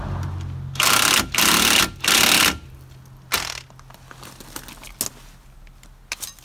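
Cordless impact wrench hammering in three short bursts, about a second in, running down the brake caliper's two backing bolts; a few light clicks and knocks of the tool follow.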